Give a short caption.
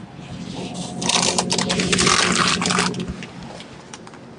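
A freezer being opened and a tray of candy taken out.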